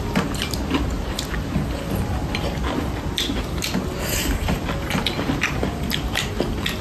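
Someone chewing and biting into stewed meat, with irregular small clicks and crunches.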